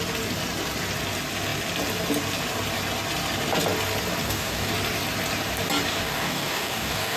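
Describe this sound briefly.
Cut vegetables frying in hot oil and spice paste in a wok: a steady sizzling hiss, with a few short knocks as more pieces are dropped in by hand.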